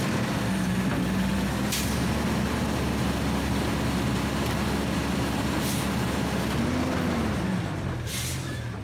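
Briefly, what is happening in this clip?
McNeilus front-loader garbage truck on compressed natural gas working a dumpster: the engine revs up and down in repeated swells as the hydraulic arms lift, shake and lower the steel container, with metal bangs and knocks.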